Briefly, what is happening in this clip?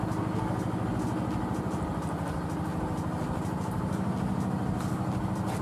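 A small engine idling steadily.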